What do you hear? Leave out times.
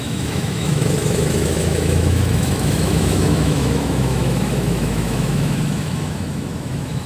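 Motor vehicle engine noise that swells and fades in loudness several times.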